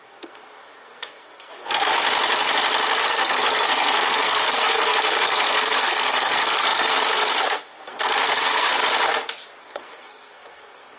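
Home sewing machine stitching through fabric at a steady fast run for about six seconds, stopping briefly, then running again for about a second more.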